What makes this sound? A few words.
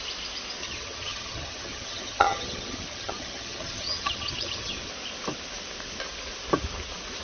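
clay pot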